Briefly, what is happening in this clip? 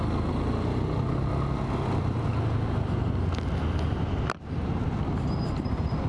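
Motorcycle engine running under way through city traffic, its note rising and falling with the throttle over a steady rushing road noise.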